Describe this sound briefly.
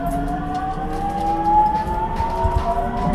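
Traction motors and GTO VVVF inverter of a JR Central 373 series electric train whining, heard on board a motor car, the tone rising slowly in pitch as the train accelerates. Under it is the low rumble of the wheels on the rail, with a few short knocks.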